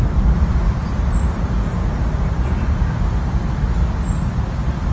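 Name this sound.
bird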